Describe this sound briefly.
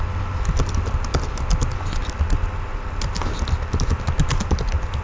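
Computer keyboard typing.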